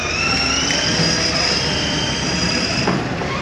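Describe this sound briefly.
Electric drive motors and gearbox of a battery-powered children's ride-on Mahindra Thar whining as the toy car drives.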